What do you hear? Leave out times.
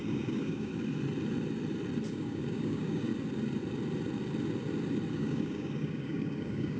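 Gas burner roaring steadily as it fires a refractory-brick kiln, heating the bricks until they glow.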